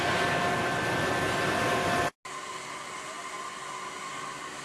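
Steady factory machinery noise with a couple of high, steady whining tones; about two and a half seconds in it cuts off suddenly to a quieter steady machine hum.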